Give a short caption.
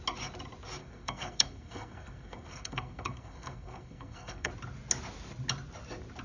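Heli-Coil thread insert being wound by hand into a tapped hole in a car's front hub with its crank insertion tool.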